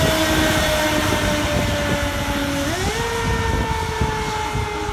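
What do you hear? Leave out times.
Fire engine's Federal Q mechanical siren winding up sharply.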